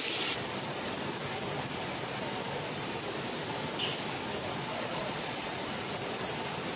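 An insect trilling steadily: a thin, high, finely pulsing buzz that starts about half a second in and stops near the end, over faint outdoor hiss.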